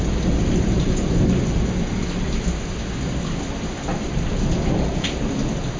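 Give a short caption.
Rain falling steadily with low rolling thunder rumbling underneath.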